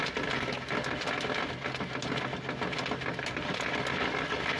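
Jiffy Pop popcorn sizzling and popping in its foil pan on a portable butane stove: a dense crackle of many quick, sharp pops, with a steady low hum underneath.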